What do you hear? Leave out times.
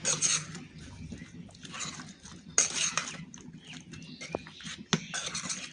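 Poppy-seed paste with onion, green chillies, salt and mustard oil being mixed in a small tiffin container.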